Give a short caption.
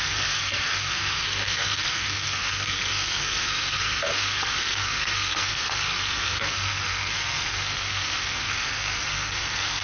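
Shrimp and tomatoes sizzling steadily in a nonstick pan as a wooden spatula stirs them, with a few light scrapes and taps of the spatula against the pan.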